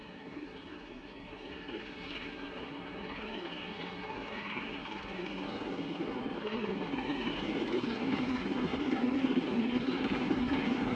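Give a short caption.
Three-cylinder A1 Pacific steam locomotive 60163 Tornado working hard up the grade with eleven coaches, its exhaust and the rolling train heard at a distance.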